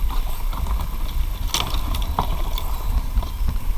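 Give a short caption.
Water sloshing and lapping against an inflatable kayak as it moves down a shallow brook, over a constant low rumble.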